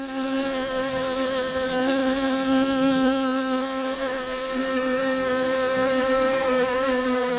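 A bee buzzing close by: a steady, even hum that wavers slightly in pitch.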